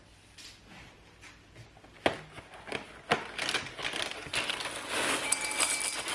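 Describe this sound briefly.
A spoon clicking against a ceramic cereal bowl a few times.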